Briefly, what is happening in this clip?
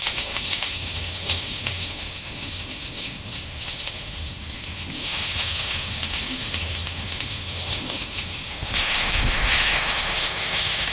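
Sliced onions and spices sizzling in hot oil in an iron kadai, stirred now and then with a metal spatula that clicks and scrapes against the pan. The sizzle starts loud as the onions go in, and several times it suddenly gets louder or drops back.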